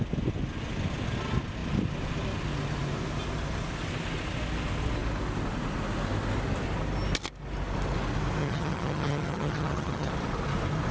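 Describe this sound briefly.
Busy road traffic, engines running with car horns tooting, heard from inside a moving vehicle.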